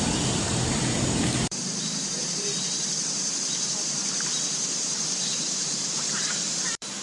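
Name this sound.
wind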